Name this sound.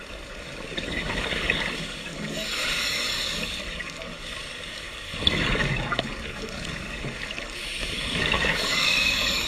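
scuba regulator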